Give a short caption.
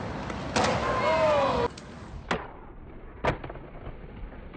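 Skateboard wheels rolling on concrete.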